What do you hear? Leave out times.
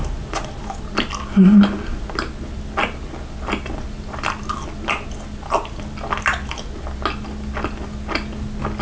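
Close-miked chewing of a vanilla crème brûlée macaron, its top of torch-melted sugar: soft, irregular crunching and sticky mouth clicks.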